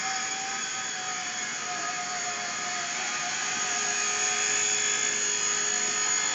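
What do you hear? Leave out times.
Blade mSR micro RC helicopter hovering, its small electric motors and trimmed carbon fiber rotor blades making a steady whir whose pitch wavers slightly as the throttle is worked.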